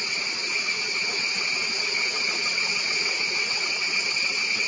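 Steady, high-pitched chorus of forest insects, droning without a break.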